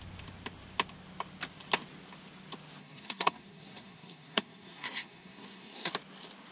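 Irregular small clicks and taps of switches and buttons in a pickup truck's cab being pressed and handled, about a dozen over several seconds, over a faint steady hum.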